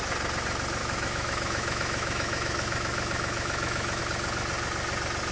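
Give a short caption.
Tractor diesel engine running steadily while the front loader's hydraulics raise and tilt a bale fork.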